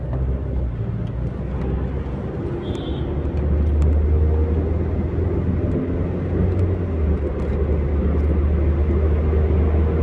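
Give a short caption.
Car engine and road noise heard from inside the cabin while driving.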